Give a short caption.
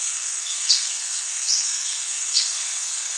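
Nature ambience: a steady high chirring of insects.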